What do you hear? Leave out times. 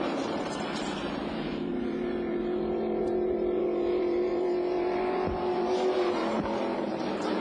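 Vehicle engines running and tyres squealing during stunt driving.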